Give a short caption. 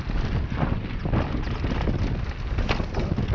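Mountain bike riding fast down a dirt forest trail, heard from the rider's camera: heavy wind buffeting on the microphone over a deep rumble of tyres on the ground, with frequent knocks and rattles from the bumps.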